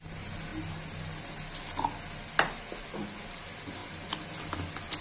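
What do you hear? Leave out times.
Spoon beating thick besan and suji (gram flour and semolina) batter in a bowl: irregular wet squelches, with clicks and scrapes of the spoon against the bowl.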